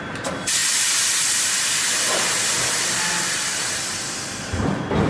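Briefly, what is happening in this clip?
31.5 kJ CNC closed-die forging hammer at work on a hot crankshaft blank.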